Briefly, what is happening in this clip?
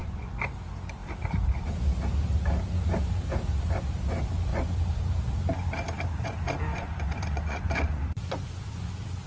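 Quick, evenly spaced metallic clicks in two runs.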